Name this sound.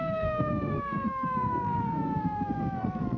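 siren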